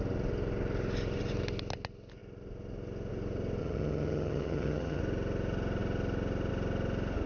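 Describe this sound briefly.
John Deere D110 lawn tractor engine running, now that its no-crank, no-start fault has been fixed.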